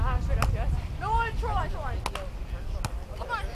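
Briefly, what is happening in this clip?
A volleyball being struck by players' hands and forearms during a beach volleyball rally.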